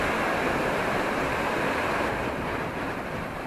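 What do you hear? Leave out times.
Wind buffeting the microphone with a low rumble, over the steady wash of rough sea surf breaking on the beach.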